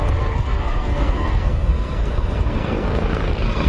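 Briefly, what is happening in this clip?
Steady engine drone of a Coast Guard C-130 Hercules's turboprops and HH-65 Dolphin helicopters flying overhead, with a faint high whine above the rumble.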